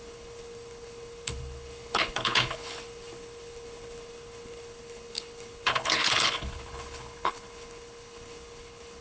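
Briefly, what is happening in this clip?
Light rubbing and clicking of fingers and thread as a marabou feather is wrapped and stroked back on a fly held in a tying vise.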